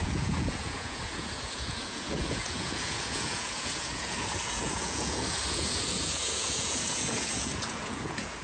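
Wind buffeting the microphone in gusts, strongest about half a second in, over a steady hiss of outdoor street noise.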